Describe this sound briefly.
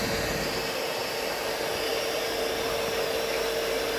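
Vacuum cleaner running with a steady whine, its hose nozzle against a horse's muzzle.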